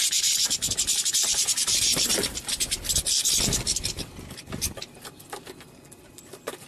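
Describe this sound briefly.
A flock of European goldfinches twittering at a seed feeder.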